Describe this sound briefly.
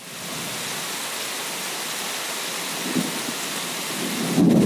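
Rain with rumbling thunder.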